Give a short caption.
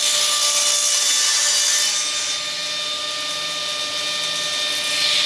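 Table saw running and cutting through wooden boards, a steady motor hum under the noise of the blade in the wood, in several stretches with short drops in loudness between them.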